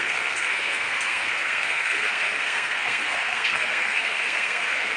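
Heavy rain pouring down, a steady, even hiss with no letup.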